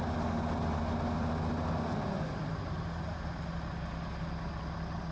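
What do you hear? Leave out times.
Diesel engines of a Doosan wheeled excavator and a farm tractor running steadily while the excavator digs and loads soil into a trolley, with a few sharp knocks.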